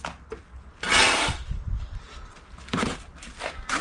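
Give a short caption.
Steel brick trowel scraping mortar along the top of a brick course and striking the bricks: short rasping strokes, quick runs of clicks and a few sharp knocks.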